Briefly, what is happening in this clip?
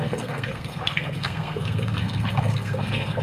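Electric drill motor run without words.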